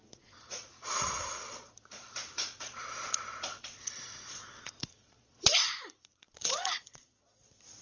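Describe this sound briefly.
A person's breathy vocal noises, short exhalations and gasps.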